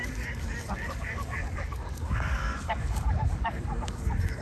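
Waterfowl calling: runs of short, repeated calls, with a steady low rumble underneath.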